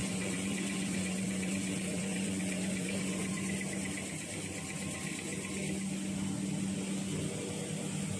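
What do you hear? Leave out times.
Automatic V-fold facial tissue folding machine running at production speed: a steady mechanical din with a constant low hum.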